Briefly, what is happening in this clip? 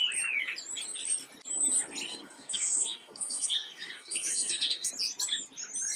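Small songbirds chirping and twittering, many quick, high, downward-sweeping chirps overlapping without a break.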